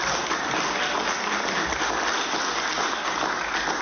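Members of a legislative assembly applauding a carried vote, clapping and thumping their desks: a dense, steady clatter of many hands that keeps up throughout.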